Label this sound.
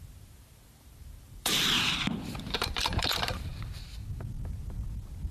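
rifle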